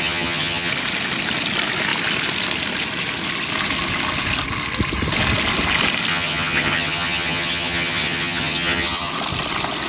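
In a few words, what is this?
deep frying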